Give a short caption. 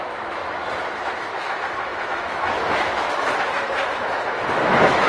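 Metra Rock Island commuter train running, heard from inside the passenger car.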